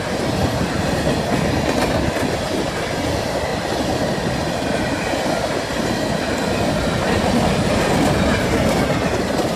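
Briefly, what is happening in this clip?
Empty open-top coal cars of a long freight train rolling past.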